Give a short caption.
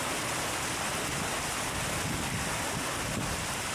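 Floodwater rushing past and swirling around a concrete bridge pier, a steady hiss of moving water.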